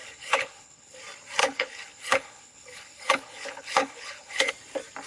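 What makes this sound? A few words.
wood striking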